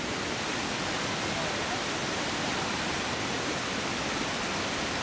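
Whitewater of Clavey Falls, a Class V rapid, rushing over and around boulders as a steady, even roar of water.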